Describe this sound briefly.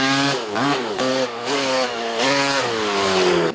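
Snow bike engine revving hard, its pitch climbing and falling with the throttle.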